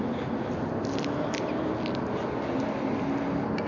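Steady hum of a distant engine with a faint, slowly drifting tone. A few small clicks and rustles from wet weeds being pulled by hand come through over it.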